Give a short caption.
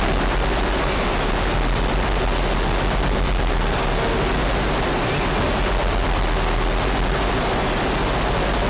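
SMI WP450 wraparound carton packer and its conveyors running: loud, steady machine noise with a low hum underneath.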